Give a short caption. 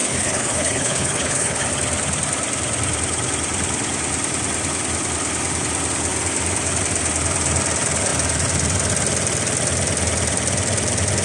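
Richpeace computerized embroidery machine running steadily, its needle stitching fast as the cording foot lays cord onto fabric.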